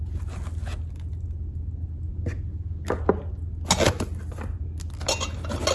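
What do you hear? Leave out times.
Unboxing a ceramic infuser mug: cardboard flaps rustling and tapping.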